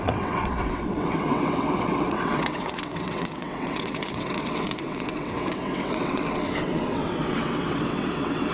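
Handheld kitchen blowtorch flame hissing steadily as it chars the skins of peppers, tomatillos and onion, with scattered sharp clicks and crackles.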